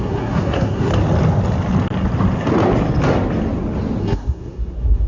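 Steady outdoor rumble and noise, louder briefly about two and a half seconds in. It drops off suddenly about four seconds in to a quieter indoor hum as the automatic sliding doors are passed.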